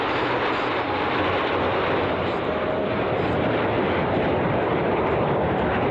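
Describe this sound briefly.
Nine Canadair CT-114 Tutor jets, each with a single turbojet, flying past in close formation.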